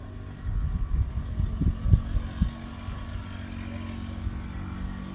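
A distant engine drones steadily, with bursts of low rumble in the first half.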